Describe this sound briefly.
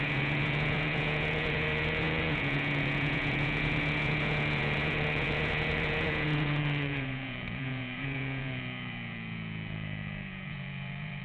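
Racing motorcycle engine at high revs, heard from a camera under the fairing with wind rush.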